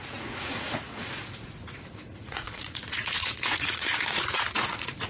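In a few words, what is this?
foil wrapper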